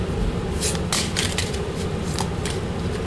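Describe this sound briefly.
A deck of tarot cards being shuffled by hand.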